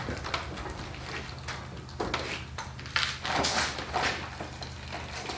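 Engine oil dripping and trickling from an upturned lawn mower into a plastic drain pan as the drain slows toward a drip, heard as irregular light taps over a steady low hum.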